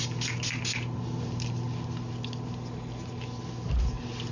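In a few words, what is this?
garage door opener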